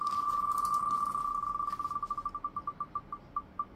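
Wheelofnames.com spinning-wheel tick sound played through a laptop's speakers. Rapid ticks blur together at first, then slow and spread out as the wheel winds down.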